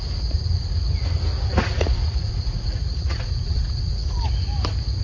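Steady high-pitched drone of forest insects, broken by a few sharp clicks and, near the end, several short high squeaks from macaques, the last one falling in pitch.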